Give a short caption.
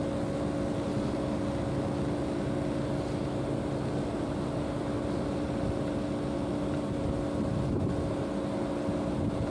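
Steady mechanical drone with a constant low hum.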